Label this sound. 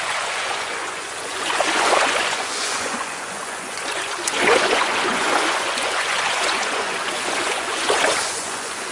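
sea waves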